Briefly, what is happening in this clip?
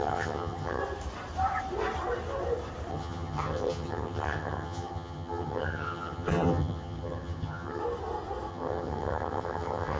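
Dogs barking over and over, in many short calls.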